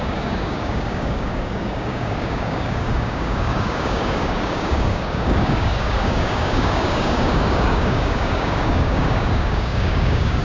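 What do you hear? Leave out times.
Small sea waves breaking and washing up a sandy beach, with wind buffeting the microphone.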